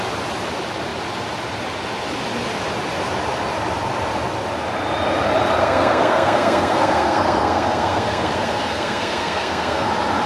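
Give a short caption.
Jet engines of a taxiing Boeing 737-800 freighter (CFM56) running at idle: a steady rushing noise with a faint tone.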